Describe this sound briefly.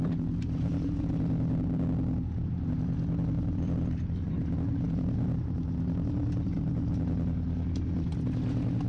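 Boat engine running at a steady low hum, loud and constant, with a few faint ticks over it.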